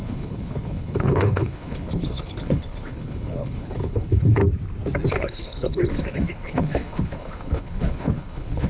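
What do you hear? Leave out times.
Handling noises on a Hobie fishing kayak while a hooked fish is played: irregular knocks, clicks and rubbing on the plastic hull and gear over low rumbling.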